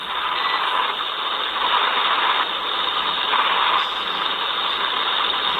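Steady hiss of an open radio communications channel, band-limited like a comms feed, swelling and dipping slightly in level a few times.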